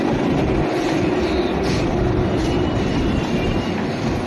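Indian Railways passenger coaches rolling past at close range as the express departs: a steady rumble of wheels on rail that eases slightly. A thin high wheel squeal is heard briefly about two and a half seconds in.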